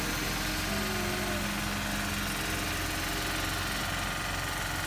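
Engine of a dredging crane running steadily at a constant pitch while it holds a loaded clamshell grab on its cables.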